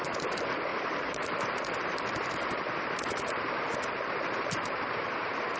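Computer keyboard keys clicking in short scattered runs over a steady background hiss.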